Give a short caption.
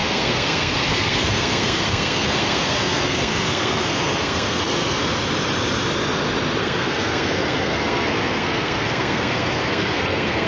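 Steady rush of a small waterfall pouring over rock ledges into a pool.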